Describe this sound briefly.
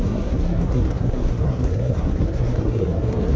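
Riding noise from a 2018 Honda Africa Twin DCT: wind rushing over the microphone with the parallel-twin engine running underneath.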